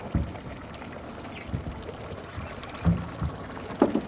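Water lapping against a small drifting boat, with a few soft low knocks.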